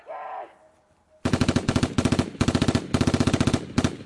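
Rapid machine-gun fire in about four quick bursts, starting about one and a half seconds in and stopping just before the end, after a brief spoken line at the start.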